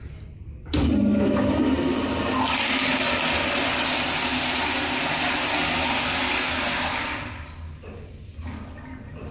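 Flushometer-valve flush of a Kohler commercial toilet. A sudden rush of water comes about a second in and grows to a loud, hissing whoosh that holds for several seconds. It drops off abruptly near the end to faint trickling.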